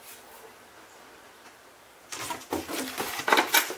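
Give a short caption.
Cardboard product boxes and packaging being handled, moved and set down on a carpeted floor: irregular knocks, taps and rustles.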